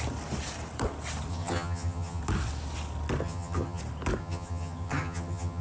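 A soccer ball being juggled with the feet: a run of sharp thuds as the foot strikes the ball, one every half second to a second, the loudest a little past the middle.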